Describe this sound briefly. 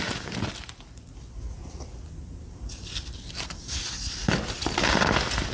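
Hands crushing dry, hardened baking soda reforms, set for over a week and tough to crunch.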